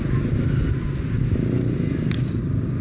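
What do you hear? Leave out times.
Motorcycle engine running at low speed under a steady, uneven rumble of wind on the microphone.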